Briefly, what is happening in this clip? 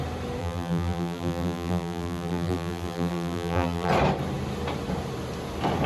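Volvo crawler excavator's diesel engine running steadily, with irregular clunks and scrapes, a dozen or so, as its bucket knocks and shifts large rocks into place.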